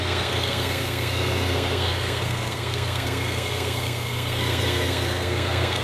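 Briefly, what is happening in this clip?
Laguna combination belt/disc sander running with a steady motor hum while a laminated wood board's corner is held against the abrasive, giving a continuous hiss of sanding on wood.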